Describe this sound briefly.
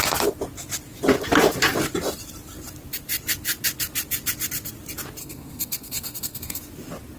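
Small hand-crafting sounds on a workbench.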